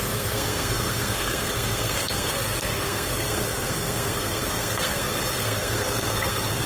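Yeast doughnuts deep-frying in hot oil in a pan: a steady sizzling and bubbling. A few light clicks come from a metal slotted skimmer touching the pan as the doughnuts are turned.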